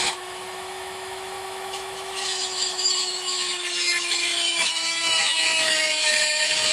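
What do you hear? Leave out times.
A small corded rotary tool running at a steady high speed while it grinds through the thin aluminium of a soda can, trimming away excess material.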